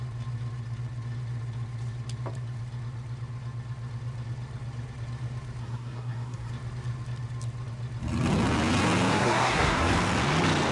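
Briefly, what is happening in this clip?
A pickup truck's engine, started by hot-wiring under the dashboard, catches and idles with a steady low hum.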